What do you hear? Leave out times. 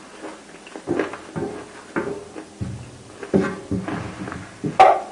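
Close-miked chewing of hard clay cubes with nakumatt paste: a handful of separate, irregular crunches.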